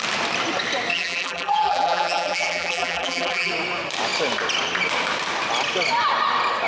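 A badminton doubles rally: sharp racket hits on the shuttlecock several times over, mixed with squeaking shoes on the court floor. Voices carry in the background of the large hall.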